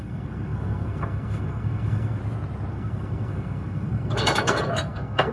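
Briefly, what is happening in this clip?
Flatbed trailer strap winch being worked.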